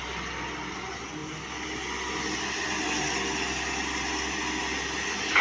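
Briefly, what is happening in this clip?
Doosan wheeled excavator's diesel engine running steadily, with a few sharp knocks as the bucket dumps soil into a tractor trolley and digs.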